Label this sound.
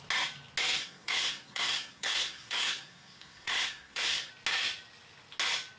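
hammer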